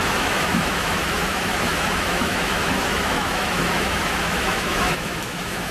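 Heavy typhoon rain falling steadily, a dense, even hiss; its upper part thins a little about four and a half seconds in.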